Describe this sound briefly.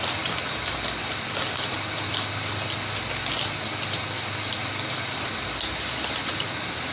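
Beads being handled and strung onto the cord.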